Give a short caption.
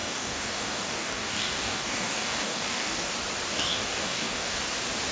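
Steady, even outdoor hiss, with a few faint crisp ticks as a bitter melon is sliced against a boti blade.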